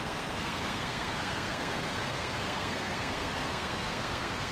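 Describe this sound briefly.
Steady, unbroken rush of falling water from several waterfall streams pouring down a rock wall.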